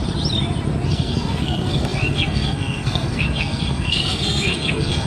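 Small birds chirping repeatedly in short, quick calls, with a brief buzzy call about three and a half seconds in, over a steady low outdoor background noise.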